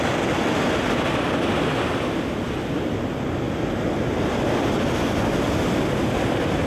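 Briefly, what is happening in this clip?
Surf washing up a sand beach and over low rocks: a steady rush of breaking water that swells and eases with each wave.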